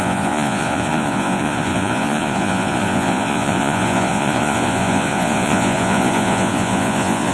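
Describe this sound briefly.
Rice combine harvester running steadily while cutting rice: a loud, even mechanical noise from its engine and the turning reel, cutter and threshing works, with a low hum underneath.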